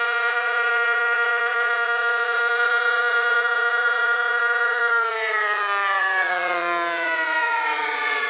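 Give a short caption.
ACA Cyclone dual-tone outdoor warning siren, running without its top lid, sounding a steady two-tone chord.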